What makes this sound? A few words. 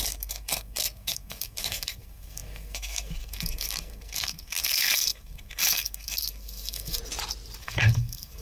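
wooden stick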